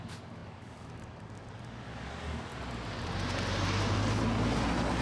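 A motor vehicle running close by, its steady noise growing louder from about halfway through over a low engine hum.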